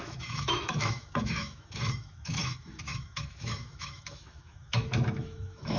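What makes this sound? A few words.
spatula stirring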